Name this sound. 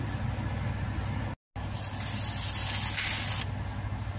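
frying pan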